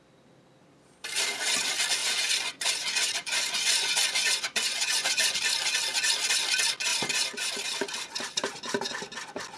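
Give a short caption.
Wire balloon whisk beating cream and sugar in a stainless steel bowl by hand.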